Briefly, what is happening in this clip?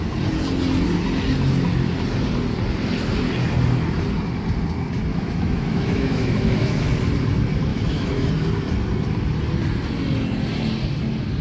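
Motorcycle traffic riding past on the road: small engines running and tyre noise, steady throughout.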